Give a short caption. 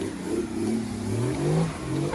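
Nissan Patrol's swapped BMW M57 twin-turbo diesel engine revving hard in repeated bursts, its pitch rising and falling as the truck works through deep mud.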